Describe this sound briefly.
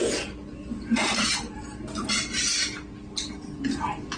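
A steel spoon scraping and clinking against a stainless steel plate and bowl in several short bouts while scooping up rice and dal.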